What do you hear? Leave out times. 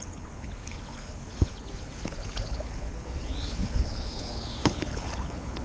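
Stand-up paddleboard paddle strokes: the blade dipping and splashing in calm river water, with drips and small splashes over a steady low wash of water against the board.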